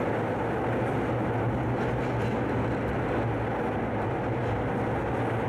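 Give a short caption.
Keihan 800 series train running steadily through the Tozai Line subway tunnel, its wheels on the rails making an even running noise.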